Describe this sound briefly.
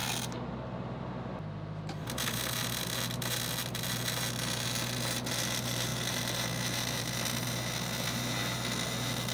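Electric arc welding on a steel tube frame: a steady crackling hiss from the arc over a constant low hum.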